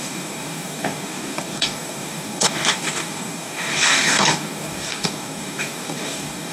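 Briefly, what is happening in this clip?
A boxwood-and-brass folding rule handled on a cutting mat: the wood rustles as it slides over the mat, and the brass joints give a scatter of sharp clicks and ticks.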